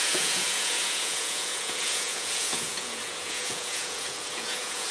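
Water hitting hot oil and masala in an iron kadai: a loud steaming sizzle that slowly dies down, with a few light knocks.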